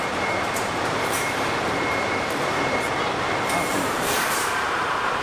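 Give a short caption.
Mitsubishi Fuso diesel coach idling at its bay: a steady loud rumble and hiss.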